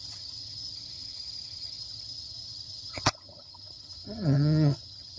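Steady chorus of insects in swampy grass, a continuous high shrill tone. A single sharp click comes about three seconds in, and near the end a man makes a short voiced sound.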